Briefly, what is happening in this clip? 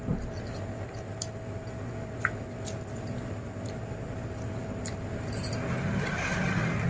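A person chewing chicken and rice eaten by hand, with scattered small mouth clicks over a steady low hum.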